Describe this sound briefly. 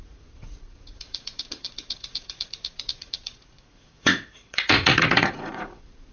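Aerosol spray-lubricant can shaken by hand.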